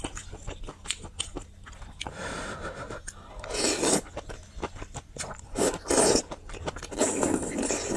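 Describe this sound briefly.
Close-miked eating of spicy red noodle stew: wet chewing and mouth clicks throughout.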